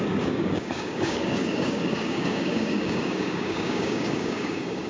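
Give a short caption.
Freight train of covered wagons rolling past close by.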